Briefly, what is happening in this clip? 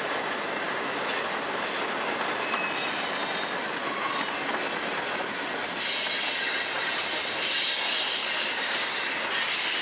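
Freight cars rolling past close by: a steady rumble and clatter of steel wheels on rail, with short, high wheel squeals here and there.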